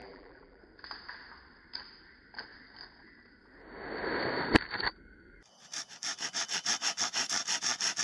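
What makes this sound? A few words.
hand saw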